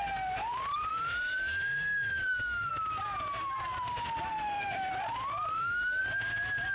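Emergency vehicle siren wailing in a slow cycle: each wail rises quickly, then falls slowly over about three seconds, heard twice, over a steady low hum.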